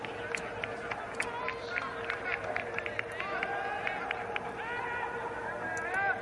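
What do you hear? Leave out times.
Scattered shouting and calls from players and a few spectators across a largely empty football stadium, with sharp clicks dotted through it and a steady hum underneath.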